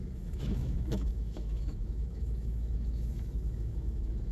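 Steady low rumble of a car driving slowly on a snow-covered road, heard from inside the cabin.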